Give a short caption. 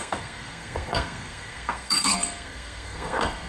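Crockery and cutlery clinking in a café, about ten sharp, unevenly spaced clinks, several with a short high ring, over a low steady room hum.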